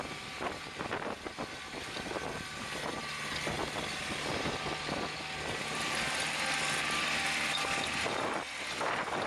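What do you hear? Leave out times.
Kubota 2710HSD compact tractor's four-cylinder diesel engine running steadily as the tractor drives along.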